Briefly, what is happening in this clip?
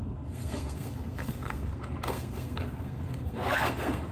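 Zipper on a hard-shell carrying case being pulled open.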